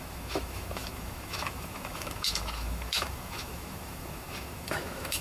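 Scattered small clicks and taps of steel precision screwdriver bits and a bit adapter being handled and picked from their plastic case, with two sharper clicks about two and two and a half seconds in.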